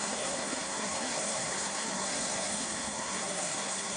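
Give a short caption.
Long-wand propane torch burning steadily with a loud rushing flame, its blast driven into a kettle grill full of charcoal to light the coals.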